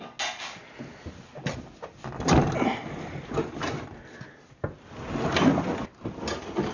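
Handling noises at a stainless-steel dishwasher: a string of knocks and clicks with two longer scraping rubs about two and five seconds in, as hands work under the machine and at its door.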